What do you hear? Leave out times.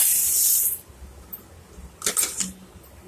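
A cup of granulated sugar poured into an empty stainless-steel pot.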